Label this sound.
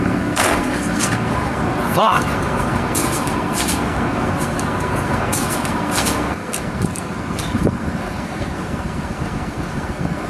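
knock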